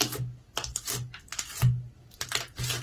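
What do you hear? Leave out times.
Foamy, air-filled slime crackling and popping as fingers poke it and a palm presses down into it.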